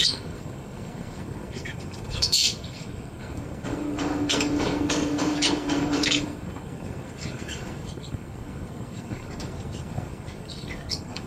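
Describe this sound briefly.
African lovebirds giving short, sharp, high chirps, about ten scattered with gaps, some in quick pairs.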